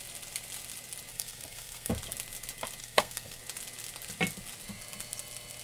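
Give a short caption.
Egg fried rice sizzling in a metal frying pan while a wooden spatula stirs and tosses it, with frequent sharp knocks of the spatula against the pan.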